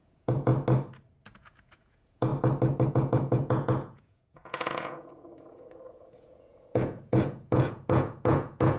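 Maul tapping a metal snap setter on a granite slab, setting snap hardware in leather: three runs of quick sharp taps, the middle run about six a second. A longer ringing sound comes between the second and third runs.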